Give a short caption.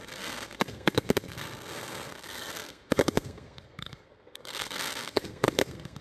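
A Nightcrawler 100-shot firework cake firing in rapid clusters of sharp launch and burst bangs, with a hiss of breaking stars between the volleys.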